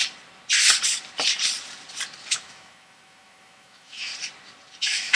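Rustling and handling noise in short bursts, with a few sharp clicks among them and a quiet stretch of about a second and a half past the middle.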